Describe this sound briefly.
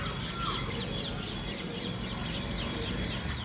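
A large flock of demoiselle cranes calling in flight, many overlapping calls at once.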